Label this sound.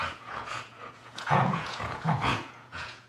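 dog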